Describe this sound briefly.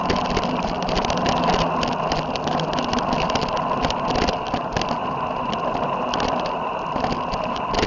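A vehicle engine running at fairly steady revs, with constant rattling and knocking as it drives over a rough dirt track.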